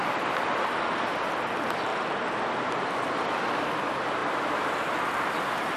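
Hidromek HMK 102B backhoe loader's diesel engine running at idle, a steady, unbroken noise.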